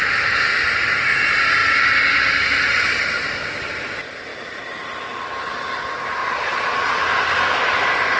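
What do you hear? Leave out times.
Claas Lexion 760 TerraTrac combine harvester running as it harvests protein peas: a steady, fairly high-pitched mechanical noise.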